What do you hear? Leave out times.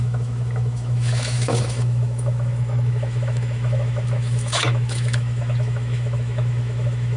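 Steady low hum with three short scratchy noises.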